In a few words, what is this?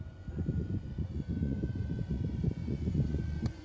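RC airplane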